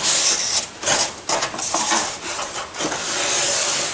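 Smart telescope's plastic body rubbing and scraping against the molded foam of its carry case as it is lifted out, with a few light knocks and a longer, steadier rub near the end.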